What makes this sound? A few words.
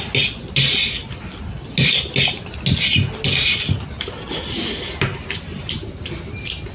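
fork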